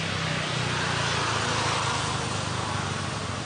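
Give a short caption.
A motor vehicle passing.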